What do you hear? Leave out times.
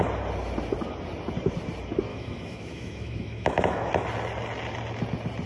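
Fireworks going off.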